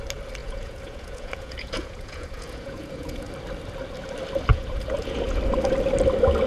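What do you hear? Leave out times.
Muffled underwater sound picked up by a GoPro inside its waterproof housing while snorkelling: a steady low hum with scattered clicks.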